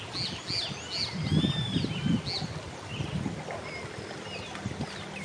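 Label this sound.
birds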